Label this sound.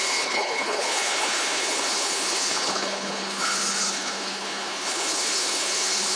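machinery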